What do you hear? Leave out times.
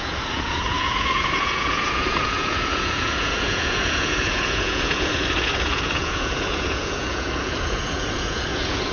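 Wind rushing over the microphone with steady rolling noise during an electric unicycle ride behind an RC car.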